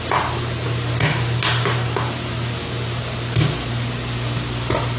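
Chef's knife slicing garlic on a plastic cutting board: about seven sharp, irregularly spaced knocks of the blade on the board, the loudest near the middle, over a steady low hum.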